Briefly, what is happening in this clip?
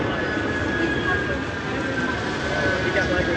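Manchester Metrolink tram (Bombardier M5000) approaching along a wet street-running track: a steady rolling rumble.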